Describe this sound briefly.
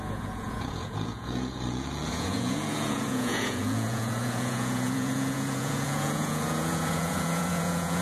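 Four-wheel-drive engines revving under heavy load while a mud-stuck Jeep is pulled out on a tow strap. The revs rise and fall in surges.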